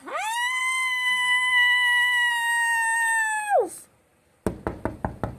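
A long, high-pitched scream held steady for about three and a half seconds, dropping off at the end. Then, after a brief pause, a quick run of about eight knocks, a knock at the door.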